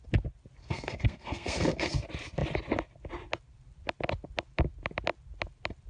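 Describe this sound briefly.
Close-miked ASMR trigger sounds: irregular rustling and scraping bursts.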